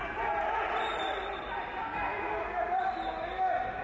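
Voices calling out without pause through a kickboxing exchange, with a few sharp thuds of gloved punches and kicks landing near the end.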